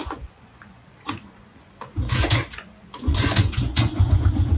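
Yamaha Sniper 150's single-cylinder four-stroke engine being cranked by its starter: a short burst about two seconds in, then a longer one from a little past three seconds, without the engine catching. The owner puts the hard starting down to a weak battery that needs replacing.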